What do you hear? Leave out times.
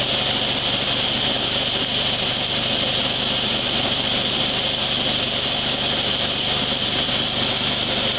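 Coffee huller running under load while dry coffee beans are fed through it, with a steady, even rushing hiss of beans and husks being rubbed apart, over a small stationary engine running steadily.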